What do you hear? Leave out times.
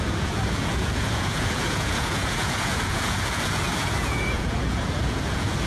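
Rows of fountain jets spraying and splashing back onto the lake: a steady rush of falling water.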